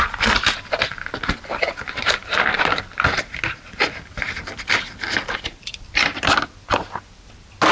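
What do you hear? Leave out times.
Clear plastic blister pack of a Hot Wheels Premium die-cast car being torn and crinkled open by hand from its cardboard backing.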